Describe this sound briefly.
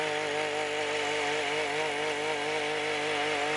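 Petrol brush cutter engine running at high revs, driving a tiller attachment whose tines churn through soil.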